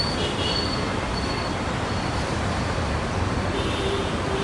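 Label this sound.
traffic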